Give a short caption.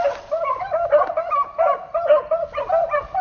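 Pack of beagles baying on a rabbit's track, the sign that the hounds are running the rabbit. It is a rapid, unbroken chorus of overlapping bays and yelps that starts abruptly.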